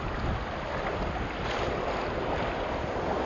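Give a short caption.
Steady rushing of moving river water around a kayak, mixed with wind buffeting the microphone.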